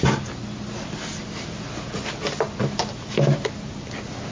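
Hands handling a cardboard product box: a few soft knocks and rustles at uneven intervals, over a steady low hum.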